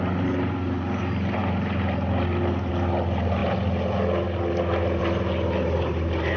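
Twin-radial-engine Lockheed C-60A Lodestar flying past, its two Wright R-1820 Cyclone engines and propellers making a steady, deep droning hum.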